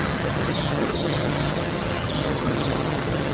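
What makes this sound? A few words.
bird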